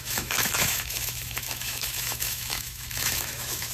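Plastic bubble wrap and packaging crinkling and rustling as it is handled, with a few light clicks in the first second.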